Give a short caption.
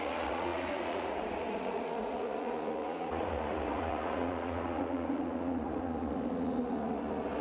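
Several Auto Race racing motorcycles running together around the oval track, their engine pitch rising and falling in waves as they lap.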